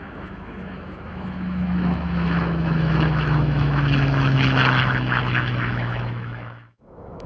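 Hawker Hurricane's Merlin V12 engine on a low flypast, growing louder as it passes with its note sliding steadily downward. It cuts off abruptly near the end.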